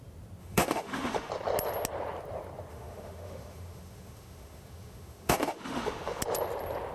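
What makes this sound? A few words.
pistol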